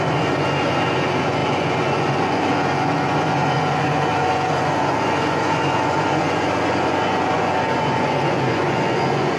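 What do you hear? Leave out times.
Bavelloni PR 54 five-wheel straight-line glass edging machine running steadily: its grinding-wheel motors and conveyor give a constant motor hum and whir.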